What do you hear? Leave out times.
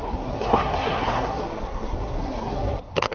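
Surf breaking and washing over a shallow reef flat: a steady rush of water.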